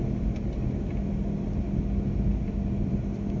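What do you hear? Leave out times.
Car cabin noise while driving.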